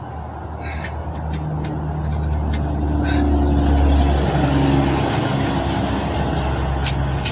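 A motor vehicle's engine running, growing louder to a peak about halfway through and then holding steady, its pitch shifting a little. Scattered light clicks and ticks come in about half a second in and again near the end.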